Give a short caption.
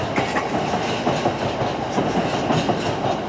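Loaded freight hopper wagons rattling past over the rails with a clickety-clack.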